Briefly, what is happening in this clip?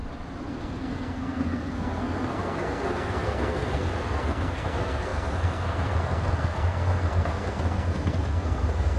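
Old Hornby OO-gauge HST model train running round a layout: the power car's motor whirring and the wheels rumbling over the track in a steady run.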